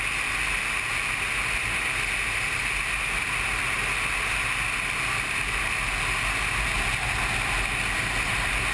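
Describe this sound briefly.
Sport motorcycle riding at a steady speed: continuous engine and wind-and-road noise that holds even throughout, with no shifts or revving.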